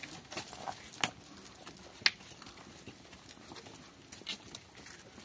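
Footsteps of a small crowd shuffling slowly past, with a few scattered sharp clicks and taps. The loudest tap comes about two seconds in.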